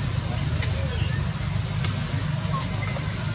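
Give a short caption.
Steady, high-pitched drone of a chorus of insects, with a low rumble underneath and a few faint, short chirps.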